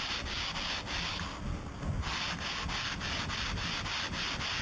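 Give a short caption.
Sandpaper on a Flexicat longboard rasping back and forth across the faired boat hull in rapid, even strokes.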